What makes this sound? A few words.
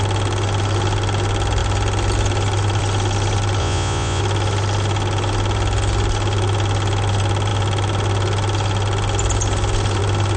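machine hum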